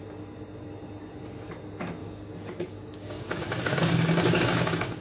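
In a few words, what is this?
sewing machine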